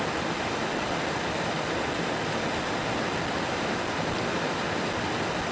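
Steady heavy rain, an even hiss with no single drops standing out.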